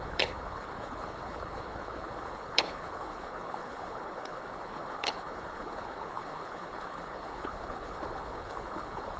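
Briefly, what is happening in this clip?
A shallow, rocky stream rushing steadily over stones.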